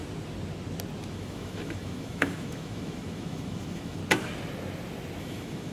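Steady low background hum, broken by two sharp clicks about two seconds apart, the second slightly the louder, with a few faint ticks before them.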